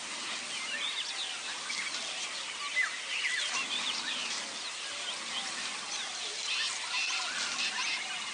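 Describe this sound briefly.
Many birds calling at once in a busy chorus of short chirps and whistles.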